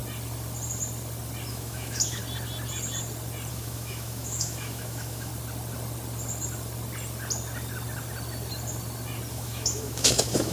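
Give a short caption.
Outdoor birdsong.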